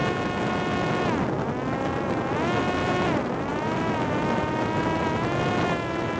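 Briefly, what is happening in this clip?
Parrot Disco fixed-wing drone's electric motor and propeller whining at a steady pitch over rushing wind.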